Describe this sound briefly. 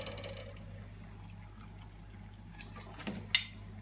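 Mussels and clams simmering in a pan of tomato-and-wine sauce as spaghetti is dropped in and worked in by hand.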